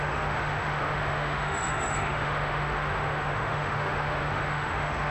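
Steady outdoor background noise, an even rushing hiss over a constant low hum, with two brief high chirps about one and a half seconds in.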